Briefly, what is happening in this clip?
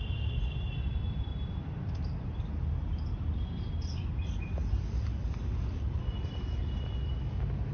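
Outdoor park ambience.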